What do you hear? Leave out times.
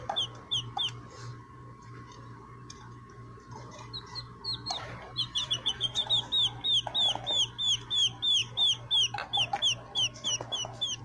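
Baby quail chicks peeping.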